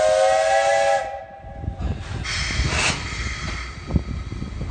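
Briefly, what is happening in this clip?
Whistle of JNR 8620-class steam locomotive No. 58654.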